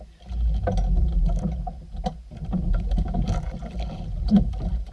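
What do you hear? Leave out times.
Water sloshing against the hull of a small outrigger boat, a low uneven noise with scattered short clicks and knocks.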